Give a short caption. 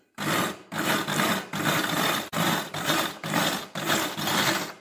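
Electric food chopper running as its blades coarsely chop fried green chillies, shallots and tomato into a sambal paste.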